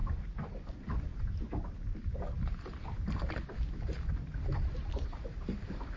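Wind buffeting an action camera's microphone on an open boat, an uneven low rumble, with scattered light taps of rain on the camera.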